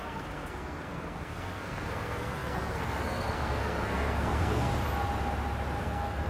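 Street traffic noise: a steady rumble of passing vehicles that grows slowly louder, heavier in the low end from about halfway through. A faint steady whine joins at the same point.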